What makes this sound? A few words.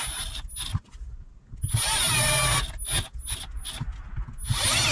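cordless screwdriver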